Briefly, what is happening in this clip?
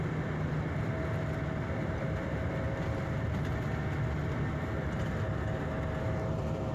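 Steady drone of an intercity bus under way, heard from inside the passenger cabin: a low engine hum over road and tyre noise.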